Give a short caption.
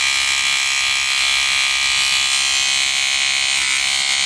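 Electric toothbrush buzzing steadily, its back held against tomato and other flowers to vibrate them so they drop their pollen.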